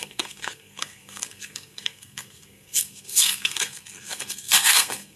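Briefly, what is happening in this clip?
Energizer AAA battery blister pack being torn open by hand.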